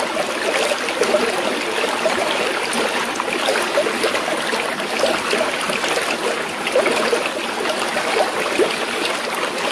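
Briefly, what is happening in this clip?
Water of a stream flowing steadily, an even rush with many small irregular splashes and no break.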